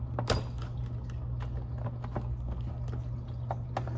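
Light, scattered clicks and taps of a small screwdriver against the plastic head mechanism and metal head spring of a Big Mouth Billy Bass singing fish as the spring is pried loose, with one sharper click about half a second in. A low steady hum runs underneath.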